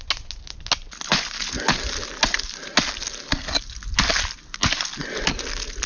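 An axe chopping a hole through lake ice about three inches thick. A few light taps, then from about a second in, steady sharp strikes a little under two a second, with chipped ice crunching between blows.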